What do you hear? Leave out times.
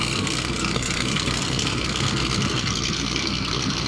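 1953 Mercury flathead V8 with a 3/4-race camshaft and decked heads, running.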